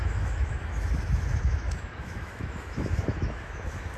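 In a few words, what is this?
footsteps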